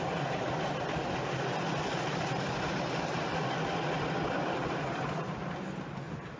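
Light railway train running, heard from on board: a steady rolling noise of the wheels on the track and the locomotive, easing off near the end.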